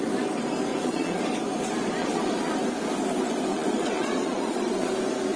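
Cooking-stove burner flame under a cooking pot: a steady rushing hiss with no breaks.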